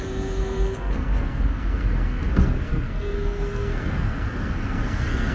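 Antalya's retro nostalgic tram running along its track with a steady low rumble. Two short steady tones sound about three seconds apart.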